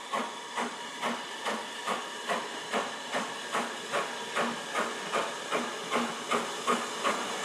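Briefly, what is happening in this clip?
BR Standard Class 4MT 4-6-0 steam locomotive 75069 hauling a passenger train, its exhaust chuffs growing steadily louder as it approaches.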